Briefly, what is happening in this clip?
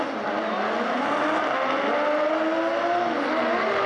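High-powered drift car engines revving hard, several at once, their pitch rising and falling constantly.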